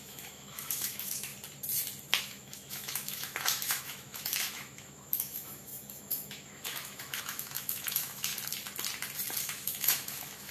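Plastic Oreo biscuit packet crinkling and rustling in irregular bursts as it is handled and opened.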